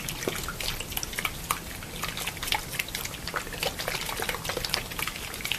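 Coconut cream and castor oil sloshing inside a closed plastic tub with a snap-on lid as it is shaken by hand to mix them. The sound is a faint, rapid run of small clicks and wet sloshes.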